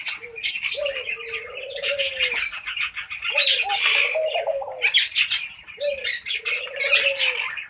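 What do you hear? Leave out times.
Laughing dove cooing: a long series of low, rising-and-falling coo notes in short phrases. Higher chirping runs over it, with a few short, sharp loud sounds.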